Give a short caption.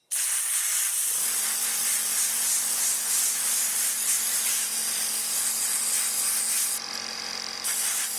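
Bucket-feed bead blaster hissing as compressed air drives 80-grit glass bead against the top flat of a stainless steel revolver.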